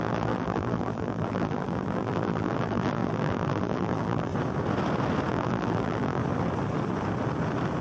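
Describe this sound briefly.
Steady, loud wind rushing over the microphone while riding along a road, mixed with the rumble of the moving vehicle.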